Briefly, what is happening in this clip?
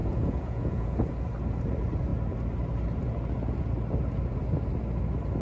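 A passenger boat's engine running steadily, a constant low hum under the open-air noise of the trip.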